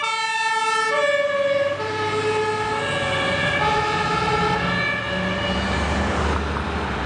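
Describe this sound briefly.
German fire engine's two-tone siren (Martinshorn), alternating steadily between a lower and a higher pitch.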